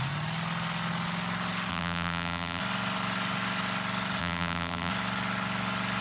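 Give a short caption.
Drag race between a Dodge Demon and a Tesla.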